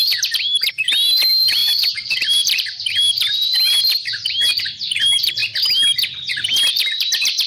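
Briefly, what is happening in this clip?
Small songbirds chirping without a break.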